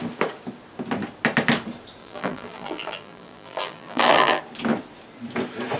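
Metal palette knife being picked up and handled among other painting tools: a string of short clinks and scrapes, with one louder clatter about four seconds in.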